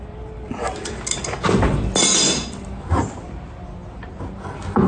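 Adjustable steel wrench clinking and clanking against the shear's iron pivot bolt and nut as the nut is worked. A run of metallic knocks comes about a second in, the loudest clank rings out about two seconds in, and a single sharp click falls near the end.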